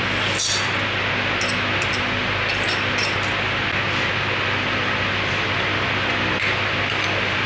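Metal fork scraping spices off a plate into a stainless steel mixing bowl: a short scrape about half a second in, a few light ticks, and a sharp clink near the end, over a steady low hum.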